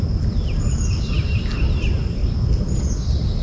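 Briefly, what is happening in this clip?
Outdoor creekside ambience: birds chirping and whistling at intervals.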